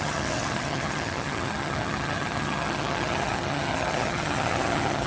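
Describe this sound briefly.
Heavy truck diesel engines running slowly through a tight bend amid motorcycle traffic, a steady mix of engine and road noise.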